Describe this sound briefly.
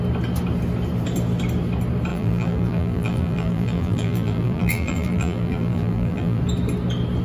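Steady low electrical hum of a quiet workshop, with scattered faint light clicks and ticks throughout.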